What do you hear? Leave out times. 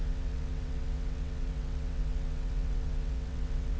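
Steady low electrical hum, like mains hum, with a stack of fainter steady tones above it.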